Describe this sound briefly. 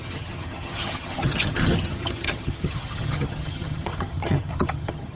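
A house door being opened and swung shut.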